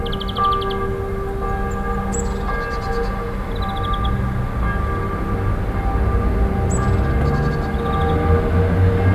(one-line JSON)
{"title": "Lange Str., Hamm, Germany - two bells competing", "date": "2015-04-12 19:00:00", "description": "twice a day a mix of (at least) two church bells can be heard in an ever changing never identical mix", "latitude": "51.67", "longitude": "7.80", "altitude": "65", "timezone": "Europe/Berlin"}